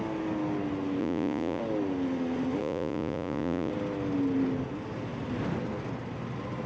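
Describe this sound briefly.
Two-stroke stand-up jet ski engine running.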